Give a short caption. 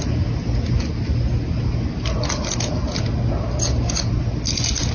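Two plastic-and-metal Beyblade Burst tops, Shelter Regulus and Arc Bahamut, handled in the hands and turned over. They make scattered small plastic clicks and clacks.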